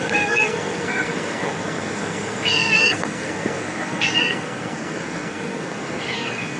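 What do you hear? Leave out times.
A domestic cat giving a series of short, high meows.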